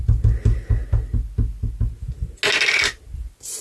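Small ink pad dabbed rapidly against a clear stamp on an acrylic block: a run of soft taps, about six a second, stopping after about three and a half seconds. A louder brief scuffing sound comes about three seconds in, as the block is handled.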